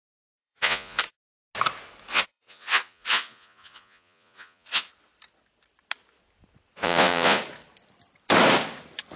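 Gun-handling clicks and clacks as a pistol and an AR-style rifle are loaded: magazines seating and actions working, a dozen short sharp metallic sounds over the first six seconds. About seven seconds in, the rifle fires three shots a second or so apart, each ringing out for most of a second.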